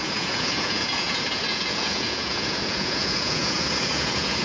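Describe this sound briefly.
Freight train wagons rolling past: steady rumble and clatter of steel wheels over the rails, with a steady high-pitched squeal from the wheels running over it.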